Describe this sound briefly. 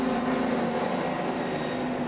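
A Class 55 Deltic diesel locomotive passing at speed with a train of coaches.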